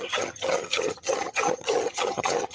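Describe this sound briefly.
Cow being milked by hand into an aluminium bucket.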